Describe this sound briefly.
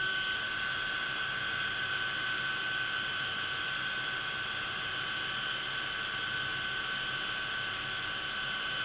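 Hughes OH-6A Loach helicopter heard from inside the cockpit in cruise flight: a steady high whine from its Allison T63 turboshaft over rotor and airflow noise.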